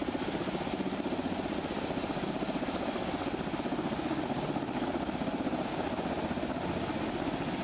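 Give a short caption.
Steady rush of water from a large fountain's many jets splashing down, with a helicopter's engine and rotor running overhead.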